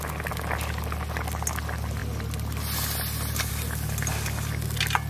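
Curry broth boiling hard in a wide aluminium wok with greens just added: a dense crackle of bubbling and popping over a steady low hum, with a brief hiss about three seconds in and a couple of sharper clicks near the end.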